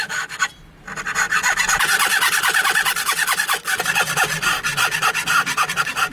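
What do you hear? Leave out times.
Hand frame saw cutting through a wooden board with brisk, steady back-and-forth strokes of rasping teeth.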